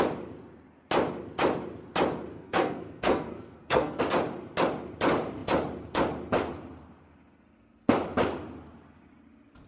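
.40-calibre semi-automatic pistol fired in rapid succession, about fourteen shots at roughly two a second, then two more after a short pause, each ringing out in the indoor range.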